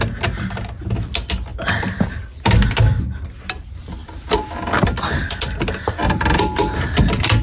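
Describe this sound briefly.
Click-type torque wrench ratcheting and clicking as wheel nuts are tightened to torque: a run of sharp metallic clicks.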